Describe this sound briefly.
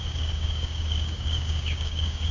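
Forest ambience: an insect's steady high-pitched call, with a few short, falling high chirps from birds.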